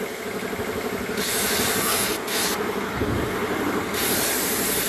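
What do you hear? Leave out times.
Gravity-feed compressed-air spray gun hissing as it sprays yellow paint.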